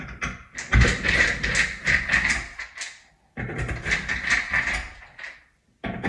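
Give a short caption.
Handling noises of metal and plastic parts being scraped and clicked at a Delta shower valve as the cartridge and stem are worked by hand. The noise comes in several bursts that break off suddenly into silence.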